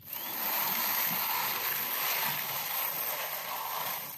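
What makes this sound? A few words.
aluminium foil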